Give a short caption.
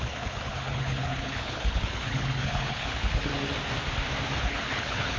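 HO-scale model train running along the track, with steady rumbling and rattling from the wheels and motor heard from the camera riding on the layout.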